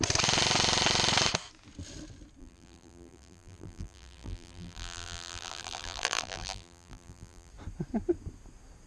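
Airsoft electric rifle firing a short full-auto burst, a loud rapid rattle that starts and stops abruptly and lasts just over a second. A second, fainter burst of rattling follows about five seconds in.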